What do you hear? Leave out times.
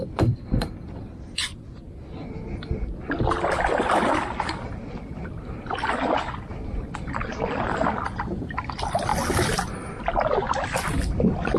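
Kayak paddling.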